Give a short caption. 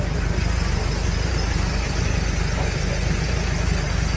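A fire truck's engine idling steadily, a low rumble with a fast, even pulse.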